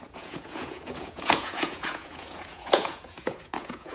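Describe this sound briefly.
Cardboard box being opened by hand: flaps pulled back and packing rustled and crinkled.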